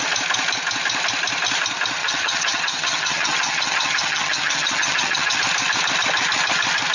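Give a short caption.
Kubota RD85 single-cylinder diesel on a Quick G1000 Boxer hand tractor running with a fast, even chugging, working the tractor through deep rice-paddy mud.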